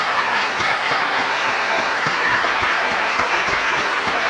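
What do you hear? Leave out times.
A hall full of deputies applauding.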